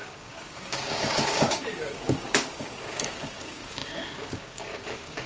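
Handling noise of tweezers and small plastic and metal phone parts being fitted into a smartphone frame: a run of light clicks and scrapes, with the sharpest click a little before halfway and scattered lighter clicks after.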